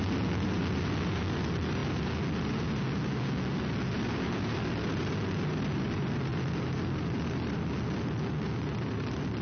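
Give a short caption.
Ariane 5 ECA rocket lifting off, its two solid rocket boosters and Vulcain 2 main engine firing at full thrust: a loud, steady, low rumbling roar.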